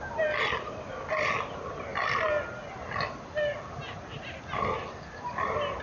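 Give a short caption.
A herd of fallow deer mewing.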